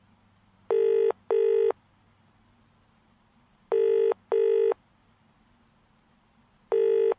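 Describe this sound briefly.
British-style telephone ringback tone heard by the caller.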